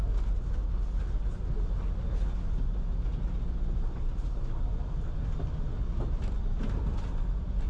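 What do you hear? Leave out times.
Bus in motion heard from inside: a steady engine and road rumble.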